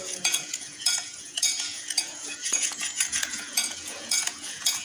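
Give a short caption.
Wire balloon whisk stirring thick egg batter in a metal bowl as flour is mixed in.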